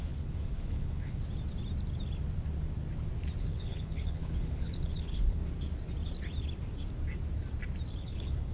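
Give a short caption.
Birds calling in short, high chirps, in scattered clusters, over a steady low rumble of outdoor background noise.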